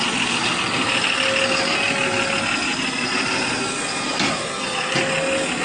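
Tata tipper truck's diesel engine running as the truck drives off over rough dirt ground, with two sharp knocks about four and five seconds in.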